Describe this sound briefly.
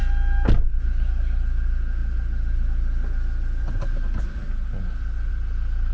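Toyota Fortuner's engine running with a steady low rumble, heard from inside the cabin.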